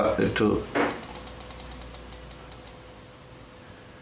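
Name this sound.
computer keyboard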